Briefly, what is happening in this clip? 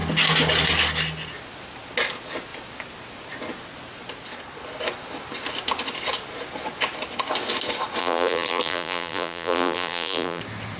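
Metal spatula blades scraping, clicking and tapping against a veneered wooden tabletop as loose veneer is pried up for gluing, in two spells of short scratchy strokes.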